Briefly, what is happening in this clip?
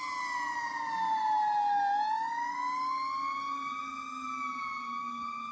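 Fire engine siren wailing in long, uneven rising and falling glides as the truck approaches.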